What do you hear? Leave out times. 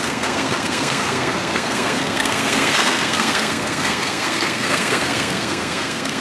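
Wind blowing across the microphone over small waves lapping against a rocky shore: a steady rushing noise with a low rumble.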